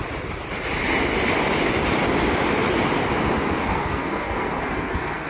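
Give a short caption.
Ocean surf washing onto a sandy beach, with wind rumbling on the microphone.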